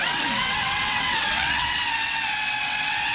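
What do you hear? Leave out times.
Cinelog35 FPV cinewhoop's motors and propellers whining at a high pitch, the pitch rising and falling with throttle.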